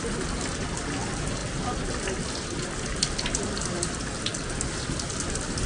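Steady light rain, with scattered drops ticking close by.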